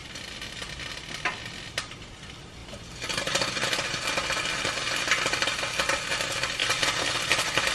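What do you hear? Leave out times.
Small cubes of tofu pan-frying in hot oil.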